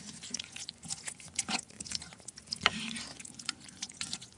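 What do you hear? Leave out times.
Close-miked eating sounds of pork-belly kimchi stew: wet chewing and slurping from a spoon, with spoon clinks on the bowl.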